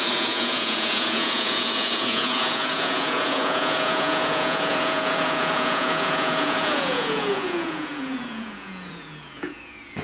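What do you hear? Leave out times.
A few clicks and knocks of handling.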